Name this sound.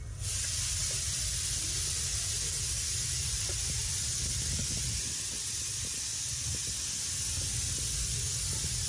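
hiss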